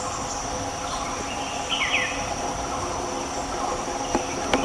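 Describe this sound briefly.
Forest insects droning steadily with a constant high whine.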